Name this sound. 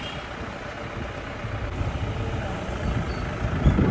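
vehicle engine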